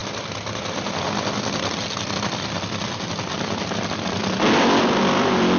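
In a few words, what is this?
dragster engine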